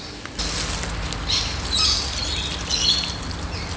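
Water running in a steady low rush that starts suddenly about half a second in, from a garden tap or a watering can pouring onto plants. Birds chirp over it.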